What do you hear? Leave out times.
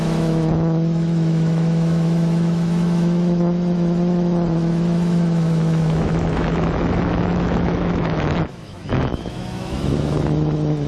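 A drone's motors and propellers, heard from its onboard camera: a steady pitched hum with wind rushing past.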